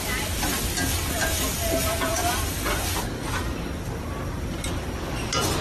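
Shrimp frying faintly in a wok, with light clicks of chopsticks and a spoon against the pan and plate. The frying hiss drops away about three seconds in, and one sharper click comes near the end.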